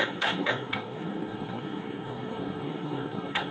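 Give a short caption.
Short, sharp clicks and taps of a steel brake rod and its fittings being worked into a garden tractor's brake linkage.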